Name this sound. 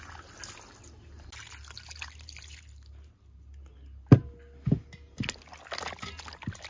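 pouring water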